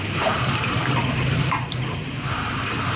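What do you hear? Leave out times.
Wet squelching of hands turning marinated fish pieces on a plate, with a few light clicks, over a steady low hum.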